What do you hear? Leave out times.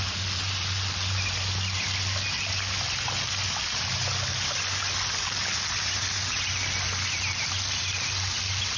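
Ducklings peeping and dabbling in shallow water, with water trickling and pouring and a low steady hum underneath.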